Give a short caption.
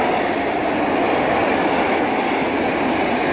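ET22-class electric locomotive hauling a freight train of open-top wagons past.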